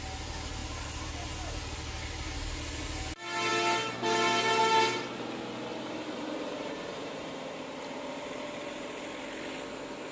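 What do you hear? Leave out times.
Heavy lorry's engine running steadily.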